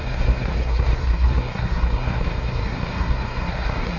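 Helicopter's rotor and turbine engine running steadily: a dense low thrum with a rapid rotor beat.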